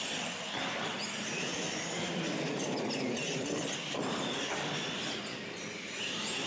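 Radio-controlled monster trucks racing across a concrete floor: motors and gears whining and tyres rolling, with sharp knocks as a truck hits and lands off a ramp.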